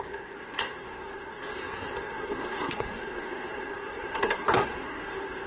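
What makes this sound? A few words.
drill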